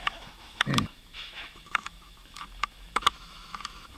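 Scattered light taps and clicks as small hands handle a cardboard toy drum book and turn its page.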